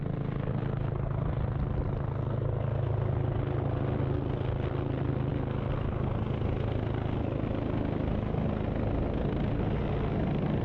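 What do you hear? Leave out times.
Helicopter approaching, its rotor and turbine sound growing steadily louder as it closes in.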